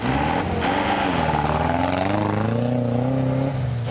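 Off-road rally-raid car passing close by at speed on a snowy special stage, engine revving hard. The engine pitch dips, then climbs and holds before the sound fades near the end.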